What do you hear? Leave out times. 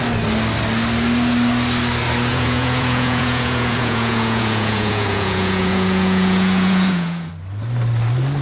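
Toyota Land Cruiser pickup's 4.5-litre engine revving hard under load as the truck labours through deep mud, the pitch climbing, holding high and falling back several times as the driver works the throttle.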